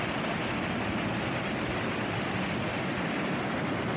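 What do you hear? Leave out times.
A river in full flood.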